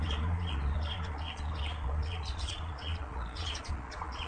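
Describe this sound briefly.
Small birds chirping: short high notes repeated in quick runs, over a faint low rumble.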